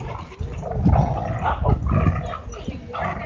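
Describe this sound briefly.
Two dogs growling over and over as they play tug-of-war with a rope toy: play growls, not a fight.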